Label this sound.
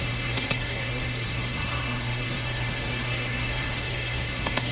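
computer mouse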